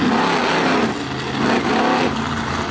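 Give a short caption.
Monster truck engine revving hard in repeated rises and falls as the truck climbs over and crushes a row of junk cars.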